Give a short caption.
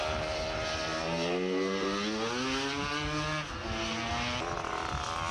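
Two-stroke racing scooter engine accelerating hard, its pitch climbing through the revs and dropping back at each gear change, several times over.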